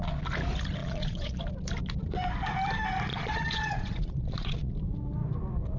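A rooster crows once, starting about two seconds in and lasting about a second and a half, over the splashing and sloshing of water as pieces of fish are rubbed clean by hand in a basin.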